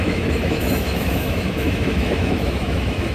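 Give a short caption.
Freight wagons rolling past at close range: a steady, loud rumble of steel wheels on the rails with clacking over the rail joints.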